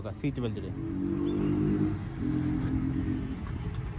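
Car engine revving: its note rises and swells for a second or two, dips briefly, then holds steady before dropping away near the end.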